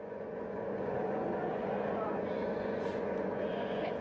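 A loud, steady mechanical hum made of several unchanging tones, with no rise or fall.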